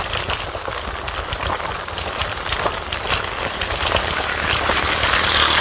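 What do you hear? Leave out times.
Wind rushing over the microphone and the rattle of a bicycle rolling along a road, with frequent small knocks.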